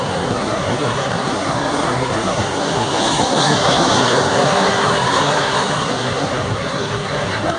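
Ocean surf breaking on a sandy beach: a steady rush of waves that swells loudest about three and a half seconds in as a wave crashes and washes up the shore, then eases off.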